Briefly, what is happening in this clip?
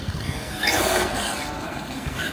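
Traxxas X-Maxx RC monster truck's brushless electric motor whining, rising and falling in pitch as the truck speeds up and slows down, several times over.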